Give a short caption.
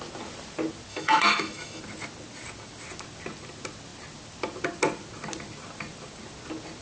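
Scattered light clicks and knocks as a sensor and a sheet-metal engine cover are handled on an aluminium plate.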